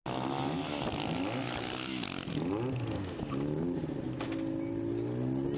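Stunt motorcycle engine revving, its pitch rising and falling several times, then held at steady revs for the last second or so. The sound cuts out briefly near the start.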